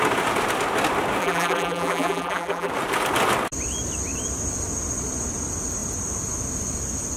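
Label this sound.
rain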